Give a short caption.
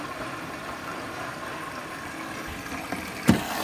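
Bosch front-loading washing machine filling for its first rinse: a steady rush and hiss of water running in through the detergent drawer.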